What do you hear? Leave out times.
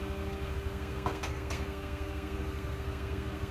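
Heavy machinery engine running steadily with a constant hum while a concrete pump's hydraulic boom unfolds.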